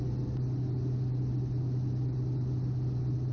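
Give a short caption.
Cessna 208 Grand Caravan EX's Pratt & Whitney PT6A-140 turboprop engine and propeller running at climb power, a steady low drone heard from inside the cockpit.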